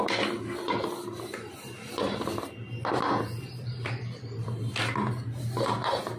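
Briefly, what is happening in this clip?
Wooden rolling pin rolling out dough on a metal rolling board, with irregular sharp knocks and clinks, some briefly ringing, as the pin and the metal bangles on the wrist strike the metal board.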